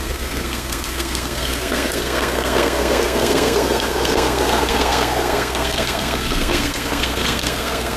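N gauge Graham Farish Ivatt 2MT model locomotive and its coaches running past on the track: a small motor's whir with wheels clicking over the rails. It swells as the train passes close and fades away near the end.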